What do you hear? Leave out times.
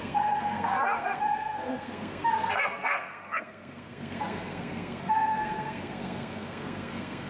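Dogs play-fighting, giving short high-pitched yelps and whines in bunches, over a steady background hum.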